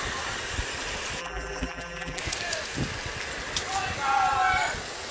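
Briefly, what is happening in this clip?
Riding an electric skateboard fast along a paved path: steady rumble of the wheels on the pavement with wind buffeting the microphone.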